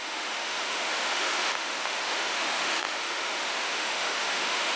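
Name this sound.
river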